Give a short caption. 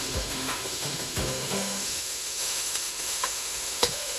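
Garlic and sliced onion sizzling in hot oil in a wok, with a metal spatula scraping and clicking against the pan as it stirs.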